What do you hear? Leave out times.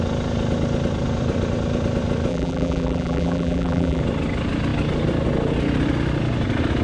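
The 2022 KTM 300 XC-W's single-cylinder two-stroke engine runs at low revs while the bike is ridden slowly.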